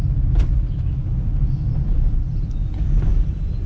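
Cargo van driving slowly, its engine and road noise heard as a steady low rumble inside the cab, with a light click about half a second in.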